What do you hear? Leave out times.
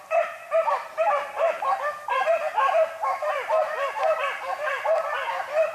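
A pack of beagles baying as they run a rabbit's track, many voices overlapping in quick, repeated yelps.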